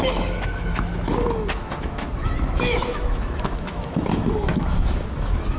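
Tennis rally on a clay court: sharp racket-on-ball strikes about a second or so apart, with short voiced sounds next to some of the shots.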